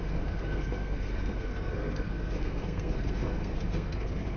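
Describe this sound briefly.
Vehicle driving along a rough dirt road: steady engine and road noise, with light rattles. A faint thin high tone comes and goes.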